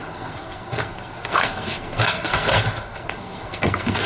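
Hot Wheels cars in plastic blister packs on cardboard cards being handled and pulled from a cardboard case: a few short, irregular crinkles and taps of plastic and card.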